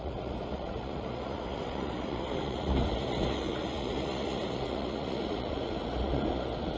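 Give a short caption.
Ocean surf breaking and washing over a rock ledge, with wind buffeting the microphone in low rumbling gusts.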